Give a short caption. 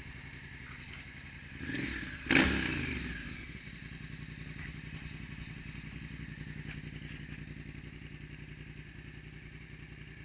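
A 2018 Honda Africa Twin's 998 cc parallel-twin engine running through its exhaust with the dB killer removed.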